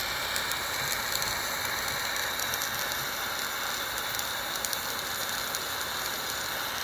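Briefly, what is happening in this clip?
Miniature live-steam model traction engine running: a steady hiss of steam and burner with a light mechanical clatter from its small cylinders and gearing.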